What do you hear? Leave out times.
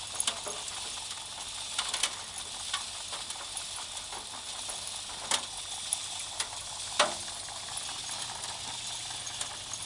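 Rotary trommel soil sifter running: a wire-mesh drum turns on rubber drive wheels, with a steady motor hum and soil and small stones pattering and rattling against the mesh. Scattered sharp clicks and knocks come at irregular times as clods and stones drop and tumble.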